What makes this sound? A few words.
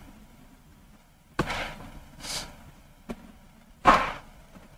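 breathing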